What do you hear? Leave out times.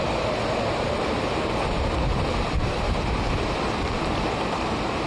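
Hurricane-force wind and driving rain blowing steadily.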